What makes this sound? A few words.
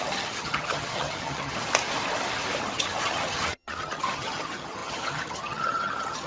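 pool water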